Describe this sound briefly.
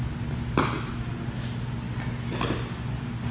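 Pickleball paddles hitting a plastic ball.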